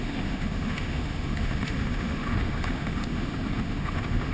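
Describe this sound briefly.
Kayak paddling on a moving river: steady water noise along the hull, with now and then a louder splash of a paddle stroke.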